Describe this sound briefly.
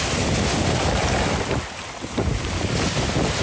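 Small lake waves washing in over a shore of small flat pebbles.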